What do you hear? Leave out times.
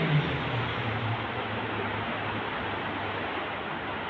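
A vehicle going by with a steady rushing noise.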